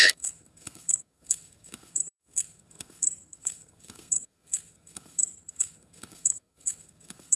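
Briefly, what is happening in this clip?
Battery-powered walking plush toy stepping across a tiled floor.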